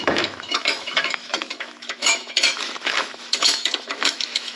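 Irregular small metal clicks and rattles of bolts and the sheet-metal front cover of a 224cc small engine being worked loose by hand.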